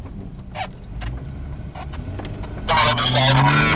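Off-road vehicle's engine running low, then revving up from about two seconds in as it drives into a pool of muddy water. About three seconds in, loud shouting and hollering from people starts over the engine.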